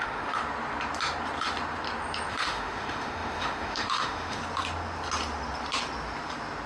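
A dog crunching a hard baked pumpkin-curl dog biscuit: about a dozen sharp, irregular crunches over some five seconds, stopping a little before the end.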